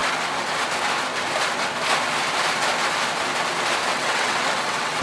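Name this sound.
rain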